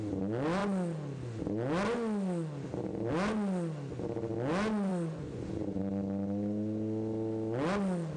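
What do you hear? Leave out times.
Toyota 4A-GE 16-valve 1600cc four-cylinder race engine idling.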